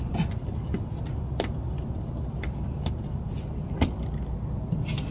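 Scattered light clicks and knocks from a rooftop tent being handled on top of an SUV, with a sharper knock about three and a half seconds in and a quick run of clicks near the end.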